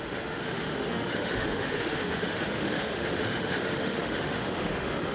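Steady rush of a mountain headwater stream's flowing water.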